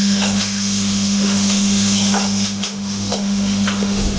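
Vegetables sizzling as they fry in a kadhai on a gas stove, with a spatula scraping and tapping against the pan in scattered sharp ticks. A steady low hum runs underneath.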